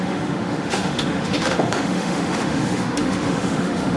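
Steady low background hum with a few faint scattered clicks.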